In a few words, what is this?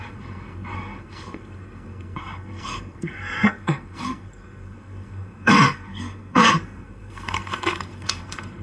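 cough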